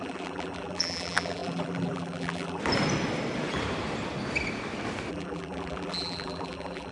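Hall ambience of a large crowd milling about on a sports court, with a murmur of many people. A few sharp knocks, the loudest about three seconds in, and several short high squeaks of shoes on the hardwood court floor are heard.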